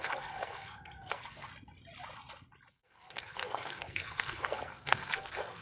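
Splashing footsteps of a person wading through shallow water in a flooded rice paddy, with many short splashes. The splashing breaks off for about a second partway through, then resumes.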